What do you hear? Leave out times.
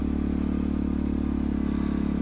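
Quad bike (ATV) engine running under way.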